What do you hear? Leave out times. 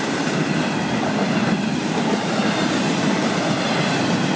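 Florida East Coast Railway freight train rolling past close by, a steady loud rumble of cars with wheels clacking over the rail joints and a wavering high-pitched wheel squeal on and off.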